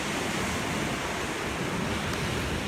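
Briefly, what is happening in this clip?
Ocean surf washing and breaking against a lava shoreline in a steady rush, with wind buffeting the microphone.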